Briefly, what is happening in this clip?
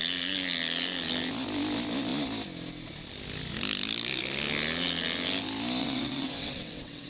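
Suzuki RM-Z450 four-stroke single-cylinder motocross engine, revving up and down over and over as the rider accelerates, shifts and backs off through the track's sections.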